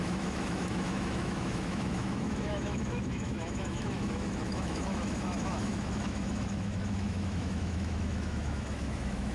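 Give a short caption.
Engines heard from inside a push truck as it push-starts a sprint car.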